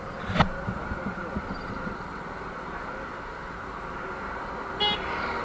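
Steady street traffic noise with a single knock shortly after the start and a short vehicle horn toot near the end.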